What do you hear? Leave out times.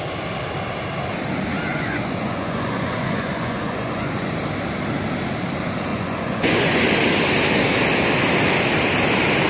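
Steady rushing of floodwater pouring over a lake's spillway.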